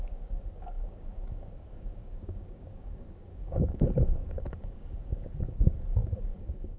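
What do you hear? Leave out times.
Muffled underwater noise picked up by a camera in a waterproof housing moving through a river.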